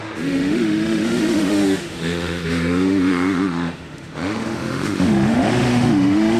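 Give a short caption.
KTM 250 SX-F four-stroke single-cylinder motocross bike racing. The engine revs up in repeated rising sweeps, and the pitch drops or briefly cuts between them as the rider shifts and rolls off the throttle.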